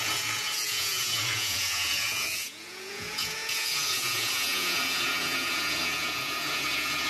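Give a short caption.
Angle grinder with a cheap thin cutting disc cutting stainless-steel exhaust pipe.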